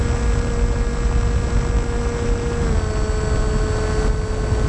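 Wind rushing over the onboard camera of a Skywalker FPV plane, with the steady whine of its Rimfire brushless outrunner motor and propeller; the whine drops slightly in pitch about three seconds in.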